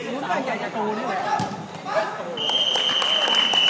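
Players and spectators calling out on a soccer pitch, then a referee's whistle sounds one long steady blast starting about two and a half seconds in.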